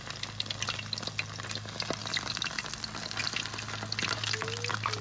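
Smelt coated in fish fry mix sizzling and crackling in hot oil in a frying pan, a dense irregular popping over a steady low hum.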